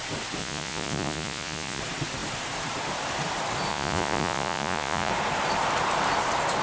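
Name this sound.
thunderstorm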